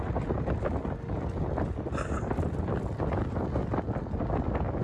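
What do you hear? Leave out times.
Wind rushing over the microphone of a moving electric scooter, a loud, steady rumble.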